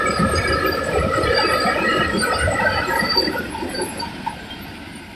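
Indian Railways freight wagons rolling past: wheels rumbling and clattering on the rails under a steady high metallic ringing squeal. The sound fades from about three and a half seconds in, as the brake van at the tail of the train goes by.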